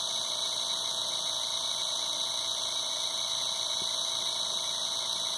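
24 V 250 W DC scooter motor from a Razor E300 running steadily at mid speed, about 1,700 rpm, under no load on a PWM speed controller: an even, unchanging high-pitched whine.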